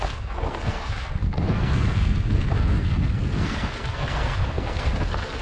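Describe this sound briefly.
Wind buffeting the microphone with a heavy rumble, over small waves washing against a stony shoreline in surges of hiss.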